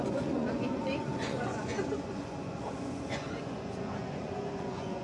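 Steady running noise of a metro train heard from inside a crowded passenger carriage, with passengers' voices over it.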